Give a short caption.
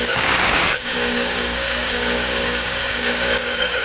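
A motorized grinding wheel runs with a steady hum.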